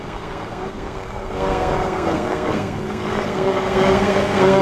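DJI Mavic 2 Pro quadcopter hovering about 10 metres up: a steady propeller hum made of several held tones that wavers slightly and grows louder about one and a half seconds in.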